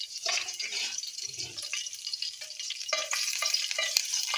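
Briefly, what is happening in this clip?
Curry leaves sizzling in hot oil in a nonstick kadai, a steady spattering hiss.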